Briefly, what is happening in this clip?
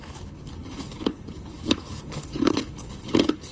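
Crushed ice being bitten and chewed: a dense run of sharp, crisp crunches in quick succession.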